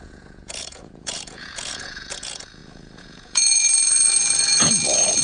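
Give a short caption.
Wind-up twin-bell alarm clock: a few scattered mechanical clicks as it is handled.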